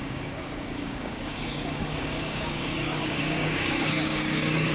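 Street traffic: a motor vehicle's engine hum that grows louder toward the end as it passes close by, over steady street noise.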